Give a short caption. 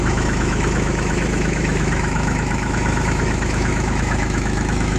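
IMT 533 tractor's three-cylinder diesel engine running steadily, freshly overhauled and three hours into its running-in.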